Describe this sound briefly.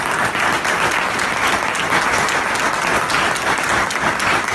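Audience applauding steadily.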